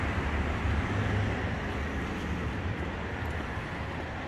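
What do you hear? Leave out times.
City street traffic noise.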